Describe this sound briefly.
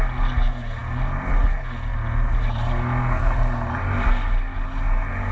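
2019 Yamaha EX WaveRunner's three-cylinder engine and jet pump running at cruising speed, with the rush of water and spray along the hull and wind on the microphone. The engine note shifts slightly up and down as the throttle changes.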